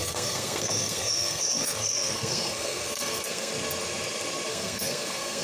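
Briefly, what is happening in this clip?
Spiced onion-and-tomato masala sizzling quietly in an aluminium pressure cooker, with a few light clinks of a steel spoon against the pot.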